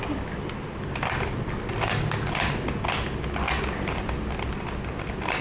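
Plastic 3x3 Rubik's cube having its layers turned, making a series of sharp clicks, about six, spaced unevenly.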